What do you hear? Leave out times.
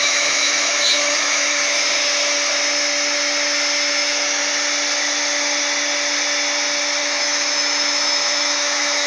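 CNC router spindle running steadily at a constant pitch and level while its small ball-nose bit makes a finishing pass through softwood, a whirring cut with no let-up.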